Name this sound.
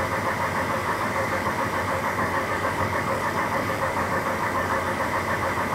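machine hum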